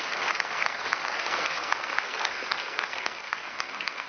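Audience applauding, a dense steady clapping that eases off slightly over the last second or so.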